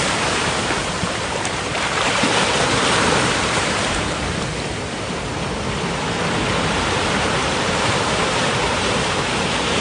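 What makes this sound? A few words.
ocean waves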